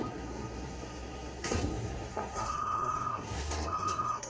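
Mack MR front-loader garbage truck's diesel engine running, with a metal clank about two seconds in as the forks come free of the set-down dumpster. Then its reverse alarm sounds two long beeps as the truck backs away.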